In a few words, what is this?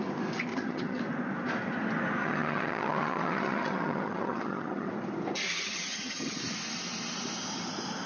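air hiss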